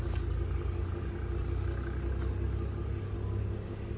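A machine running steadily with a low hum made of several steady tones, unchanging throughout.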